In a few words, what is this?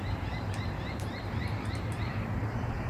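parrot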